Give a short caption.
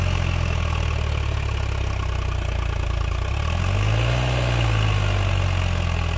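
Sonalika tractor's diesel engine labouring under load as it pulls a loaded trolley up through soft sand.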